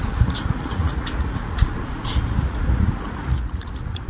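A person chewing fish balls close to the microphone, with wet smacks and sharp little mouth clicks at irregular intervals.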